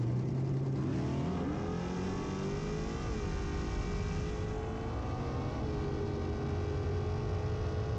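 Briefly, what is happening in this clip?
Supercharged 392 Hemi V8 in a RAM pickup making a drag-strip pass. It runs steadily at the line.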